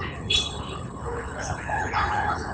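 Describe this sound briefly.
A rooster crowing faintly.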